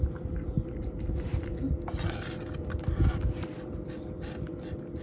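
A domestic cat eating wet cat food from a bowl: irregular small wet chewing and lapping clicks, with one louder knock about three seconds in.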